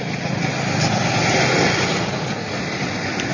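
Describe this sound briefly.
Road traffic on a city street.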